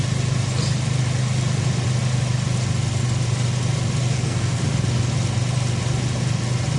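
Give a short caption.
Honda 155 motorcycle engine running at a steady cruise while riding, a constant low hum with wind and road noise rushing over the microphone.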